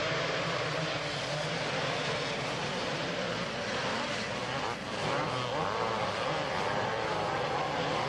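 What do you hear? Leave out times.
Several motocross dirt bikes racing together, their engines buzzing and revving at once.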